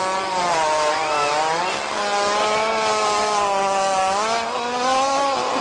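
A long, loud, buzzing fart with a wavering pitch, shifting pitch a couple of times as it goes.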